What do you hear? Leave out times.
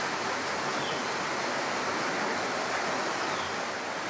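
Steady rush of a small waterfall splashing over rocks, with a few faint, short, high bird chirps now and then.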